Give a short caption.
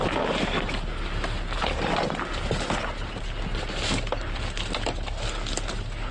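Dry brush crackling and twigs snapping underfoot as someone scrambles down a steep, overgrown slope.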